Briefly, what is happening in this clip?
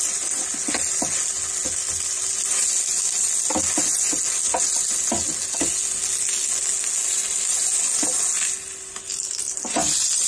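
Stuffed paratha sizzling in ghee on a hot nonstick pan, with a few sharp knocks as a silicone spatula presses it down.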